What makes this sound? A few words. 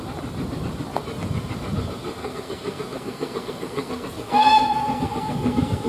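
steam whistle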